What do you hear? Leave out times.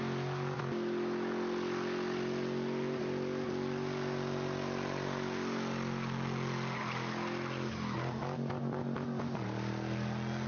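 Pickup truck doing burnouts and donuts: the engine is held at high revs while the rear tyres spin and screech on the asphalt. The revs drop and climb again a couple of times.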